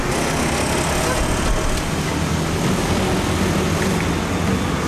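Steady road traffic, with motor scooters passing.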